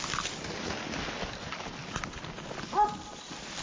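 Footsteps and brush rustling through dry leaves and pine straw, with a few sharp twig snaps. About three seconds in, one short bark from a hunting dog baying hogs.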